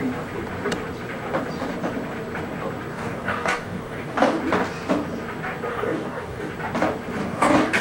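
Scattered light clicks and knocks of a plastic ride-on toy car being handled by a toddler, over a steady low hum.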